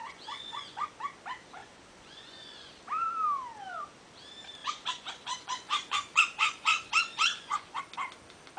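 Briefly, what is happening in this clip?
Teacup Maltese puppies whimpering and yapping in high-pitched cries.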